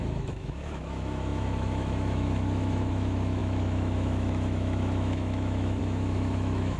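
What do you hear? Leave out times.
Motorcycle engine running steadily while riding along a road.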